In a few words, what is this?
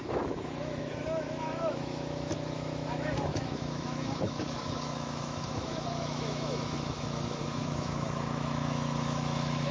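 boat engine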